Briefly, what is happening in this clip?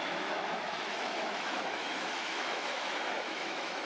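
Boeing 737-300's CFM56-3 turbofan engines at takeoff thrust.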